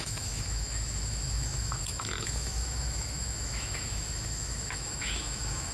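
Steady high-pitched insect drone, several insects calling at once in forest undergrowth, with a few faint clicks.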